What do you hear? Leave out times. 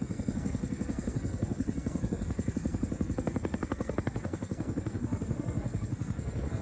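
CH-47 Chinook tandem-rotor helicopter hovering low, its rotors beating in a fast, steady, loud pulse.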